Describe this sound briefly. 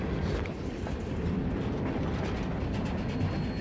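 Freight train cars rolling past close by.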